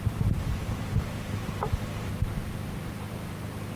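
Low steady electrical hum in the microphone's sound, with a few soft low thumps and a faint click in the first half, such as come from a handheld microphone being shifted in the hand.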